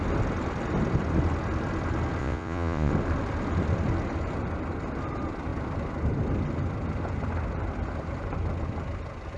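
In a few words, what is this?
vehicle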